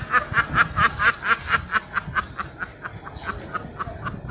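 A domestic duck giving a long run of rapid quacks, about five a second, that sound like a person laughing; the calls grow fainter after about two seconds.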